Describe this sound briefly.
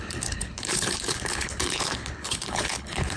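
Foil wrapper of a Panini Contenders Football trading-card pack being torn open and crinkled by hand. The crackling comes in fits and starts, with several louder crinkles separated by quieter moments.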